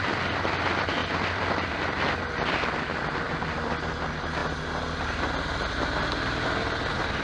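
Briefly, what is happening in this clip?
Onboard noise of a vehicle driving at speed: a steady rush of wind and road noise with a low engine drone underneath.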